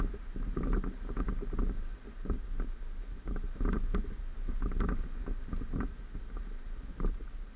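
Ford F-150 pickup driving over a rutted sand track, heard from a hood-mounted camera: a steady low wind-and-road rumble on the microphone with irregular knocks and rattles as the truck jolts over the ruts.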